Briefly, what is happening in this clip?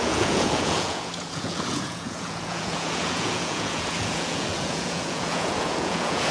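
Small waves breaking and washing up a sandy shore.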